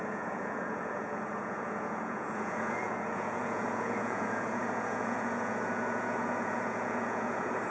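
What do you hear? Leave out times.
SBB Tm IV diesel shunting locomotive running as it hauls a long train of covered freight wagons slowly, the wagons' wheels rolling over the rails in a steady rumble.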